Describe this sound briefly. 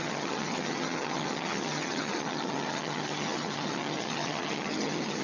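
Steady rushing noise of a passenger train on the move, heard from on board as it pulls out of a station.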